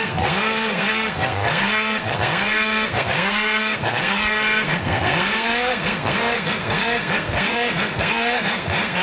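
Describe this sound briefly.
IAME two-stroke kart engine running on a hydraulic dyno and revving up and down.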